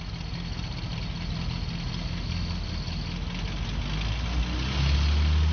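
Willys jeep's Go-Devil four-cylinder flathead engine running at idle in first gear, with the transmission driving a Koenig PTO winch. About four and a half seconds in, the engine note gets deeper and louder as the winch starts to pull.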